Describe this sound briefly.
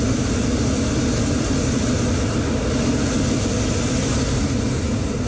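Hot air balloon's propane burner firing.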